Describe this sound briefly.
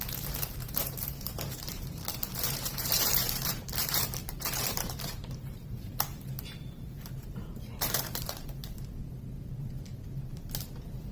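Plastic bags crinkling and rustling as small zip-lock bags of diamond painting drills are handled inside a larger clear plastic bag.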